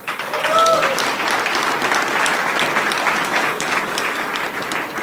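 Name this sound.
applause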